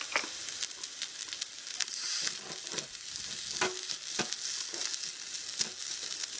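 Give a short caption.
Stir-fry sizzling in a small metal wok on a miniature gas burner, with a wooden spatula scraping and knocking against the pan as the food is stirred and tossed.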